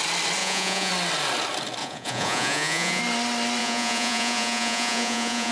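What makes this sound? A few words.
blender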